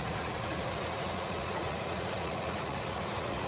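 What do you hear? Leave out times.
Komatsu bulldozer's diesel engine running steadily under load.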